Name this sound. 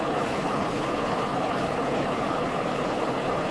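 wind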